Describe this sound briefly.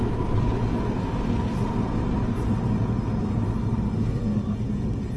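Car driving heard from inside the cabin: steady engine and tyre noise.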